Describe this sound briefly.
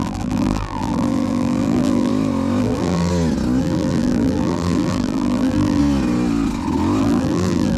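Beta 200 RR dirt bike's two-stroke single-cylinder engine being ridden, its revs rising and falling constantly with the throttle.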